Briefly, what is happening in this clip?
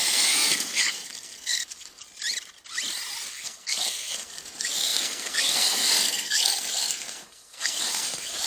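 ARRMA Kraton 6S RC monster truck driven hard on loose dirt: its brushless motor gives a high whine that rises and falls with the throttle, over the rush of tyres on dirt and gravel.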